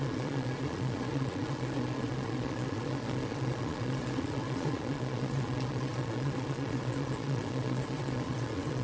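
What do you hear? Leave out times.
Cornstarch-coated chicken pieces sizzling steadily as they fry in oil in a wok, over a steady low hum.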